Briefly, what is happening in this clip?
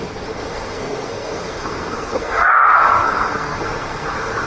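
Field recording of unidentified animal calls over a steady hiss.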